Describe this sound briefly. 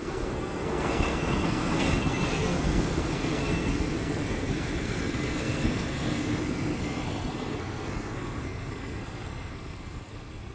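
ČD class 814 RegioNova diesel railcar passing close by.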